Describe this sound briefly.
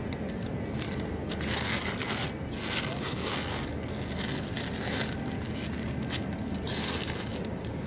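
Plastic ice-cream wrappers crinkling in several short bursts as packs are picked up and handled, over a steady low background hum.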